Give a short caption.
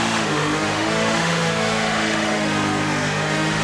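Lifted Can-Am ATV engine revving hard and held at high revs under heavy load while the tyres churn through deep mud. The pitch wavers and dips briefly a few times as the engine bogs and picks up again.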